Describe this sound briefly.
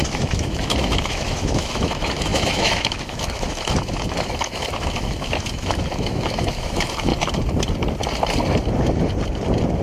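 Downhill mountain bike riding fast over a rocky trail: wind buffeting the action camera's microphone, with the constant clatter and rattle of tyres and bike over loose rock. The rattling is heaviest over the first two-thirds and eases as the trail smooths out.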